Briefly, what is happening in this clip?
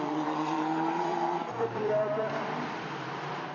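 Engines of a pack of autocross cars racing on a dirt track, several engines running together over the noise of the cars.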